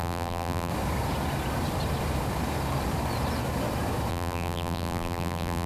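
Steady outdoor background ambience, an even low hiss, with a few faint, short, high chirps in the second half.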